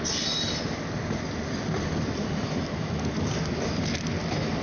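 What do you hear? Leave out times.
Indian Railways passenger coaches running on the track, heard from an open door: a steady rumble with wheel clicks over the rail joints.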